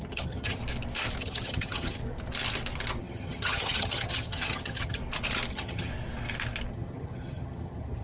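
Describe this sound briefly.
Foil wrapper of a Panini Origins football card pack being torn open and crinkled, with sharp clicks and rustles from handling the box and cards.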